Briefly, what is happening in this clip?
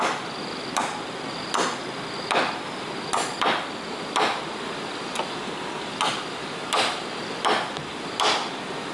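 Wood being chopped: a few scattered knocks early on.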